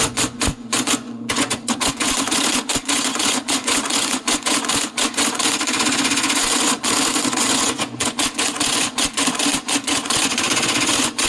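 IBM Selectric typewriter, driven by a computer as a teletype, printing at full speed: a rapid, continuous stream of typeball strikes over a steady hum, broken by a few brief pauses. It is printing neofetch's output, escape codes and all, which it cannot interpret.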